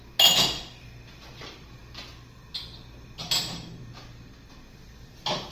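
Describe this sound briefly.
Kitchenware clattering at a sink and dish rack.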